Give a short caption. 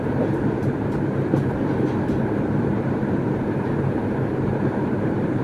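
Steady machine hum with a low drone running throughout, like a room fan or air conditioner.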